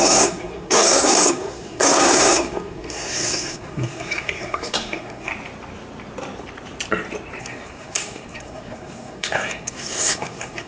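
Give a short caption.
Close-miked eating of jjajangmyeon.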